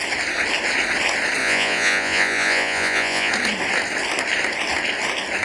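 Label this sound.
audience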